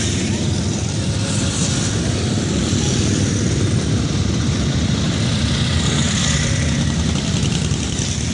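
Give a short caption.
Touring motorcycles and trikes passing slowly in a steady stream, their engines giving a loud, continuous low rumble.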